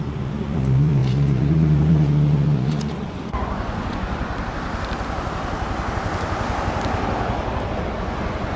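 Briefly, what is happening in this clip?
A fire vehicle's siren wailing as a pickup drives past.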